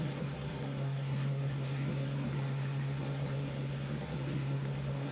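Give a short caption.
A boat's motor running at a steady speed while underway, a constant hum with a strong low pitch that holds the same note throughout.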